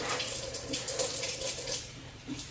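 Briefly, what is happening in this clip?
Pan of gravy simmering on the stove: faint, irregular bubbling and popping.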